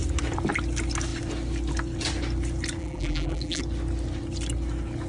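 Gloved hands rubbing and squeezing raw chicken pieces in a bowl of water with vinegar and lime, giving irregular wet squelches and small splashes over a steady low hum.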